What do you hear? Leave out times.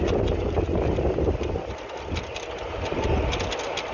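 G scale model freight train of hopper cars rolling past: wheels clicking and rattling over the track.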